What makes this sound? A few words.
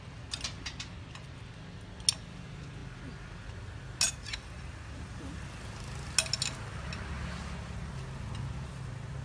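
spoon clinking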